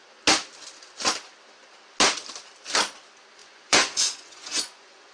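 Knife stabbed repeatedly into a cracked flat-screen TV panel: seven sharp cracking impacts, a second or less apart.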